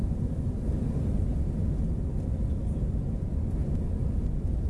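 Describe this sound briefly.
Steady low rumble inside an airliner cabin as the plane taxis: the jet engines running and the wheels rolling along the taxiway.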